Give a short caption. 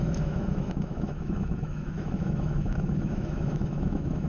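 Steady low rumble of wind buffeting the action camera's microphone and mountain bike tyres rolling over a dirt singletrack.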